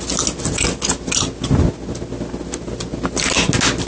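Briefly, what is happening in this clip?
Sharpie permanent marker scratching and squeaking across a tablet's glass screen in short strokes.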